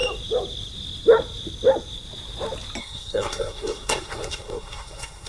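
Short animal calls, sparse at first, then a quick run of about four a second from about halfway, over a steady high-pitched tone that fades out about two-thirds through. Light clicks of bowls and chopsticks come in the second half.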